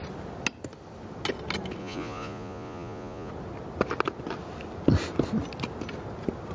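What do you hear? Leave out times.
Ice-axe picks and crampon points of a dry-tooling climber clicking, knocking and scraping on rock, with metal gear clinking.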